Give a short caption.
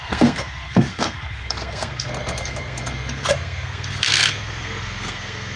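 Scattered knocks, clicks and clatter of a subwoofer amplifier board with its aluminium heat sink and the wooden cabinet panels being handled and fitted back together.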